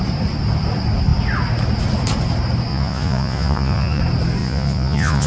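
A steady high-pitched insect drone, like crickets, over a low hum, with two short falling chirps, one about one and a half seconds in and one near the end.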